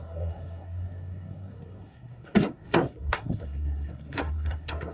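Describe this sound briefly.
Ford Transit van's rear cargo door being unlatched and opened.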